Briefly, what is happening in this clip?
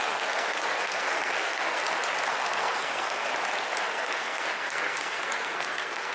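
A large audience applauding.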